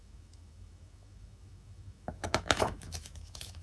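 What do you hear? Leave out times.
Plastic packaging being torn and crinkled off a DVD box set, in four bursts of crackling with short pauses between them.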